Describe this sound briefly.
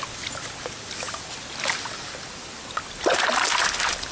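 A hooked fish splashing and thrashing at the water's surface as it is played on a fly rod, in several bursts of splashing with small splashes and ticks in between.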